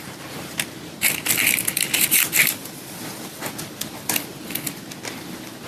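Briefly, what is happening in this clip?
Cross-stitch kit packaging being handled.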